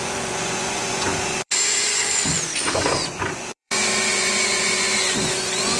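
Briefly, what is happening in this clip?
Electric drill boring truck-mounting holes into a 3D-printed recycled carbon-fibre ABS longboard deck.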